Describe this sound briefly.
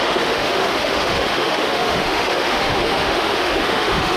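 Small mountain waterfall pouring into a rock pool close to the microphone, a steady rush of falling water that grows louder as the camera goes under the fall.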